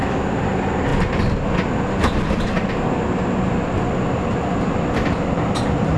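Cabin noise inside a KAMAZ-6282 battery-electric bus on the move: steady road and tyre rumble with a low hum, and a couple of short clicks.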